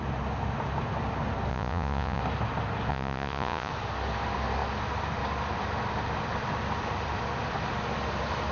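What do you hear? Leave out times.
Shantui crawler bulldozer's diesel engine running steadily while it pushes soil with its blade.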